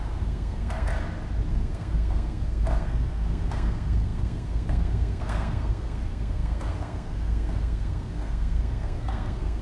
while windows are open, Maribor, Slovenia - closed windows, raindrops